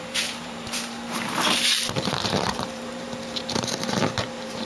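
Irregular rustling and scuffling with sharp clicks, densest about two to three seconds in, over a steady low hum.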